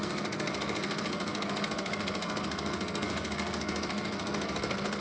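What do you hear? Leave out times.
Janome domestic sewing machine running steadily and stitching without a pause, free-motion thread painting with the fabric moved by hand.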